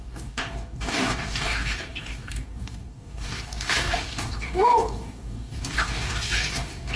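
Water sloshing and splashing as fish pieces are washed by hand in a steel pot of water. About five seconds in comes a short rising-and-falling voice sound, the loudest moment.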